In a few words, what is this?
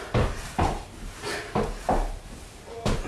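footsteps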